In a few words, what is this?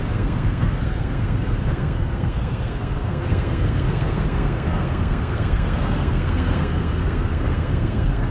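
traffic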